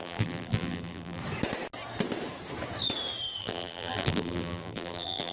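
Aerial fireworks going off: a run of sharp bangs and crackles from bursting shells, with a high whistle falling in pitch about three seconds in and another near the end.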